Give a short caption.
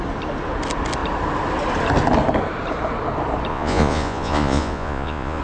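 Cars passing through a city intersection over steady traffic noise.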